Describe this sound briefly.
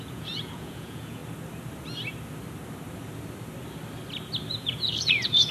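A bird chirping.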